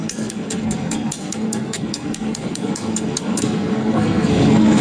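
Pulsed jewelry laser welder firing repeatedly at a metal plate, each pulse a sharp snap, about five a second. The snapping stops about three and a half seconds in and a louder steady rumbling noise with a low hum takes over.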